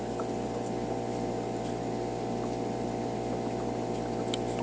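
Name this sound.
aquarium pump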